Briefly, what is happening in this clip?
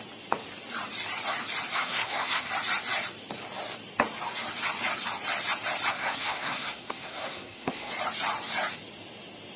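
A flour, oil and butter roux sizzling in a nonstick frying pan as it is toasted, with a wooden spoon stirring and scraping through it in rhythmic strokes.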